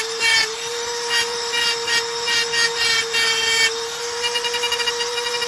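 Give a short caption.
Handheld electric rotary engraving tool running with a steady high whine while its bit scratches and chatters against the stone in short, quick strokes as lines are cut.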